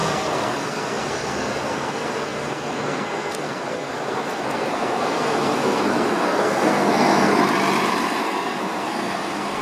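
City bus traffic: an Orion VII NG bus pulls away as a New Flyer XD40 Xcelsior diesel bus drives past close by. The passing bus is loudest about six and a half to seven and a half seconds in, then fades as it moves off.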